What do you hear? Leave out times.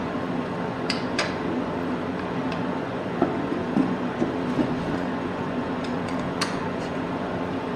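Scattered metallic clicks and clinks of a hand wrench working the bolt on the actuating arm of a motorcycle's rear drum brake plate.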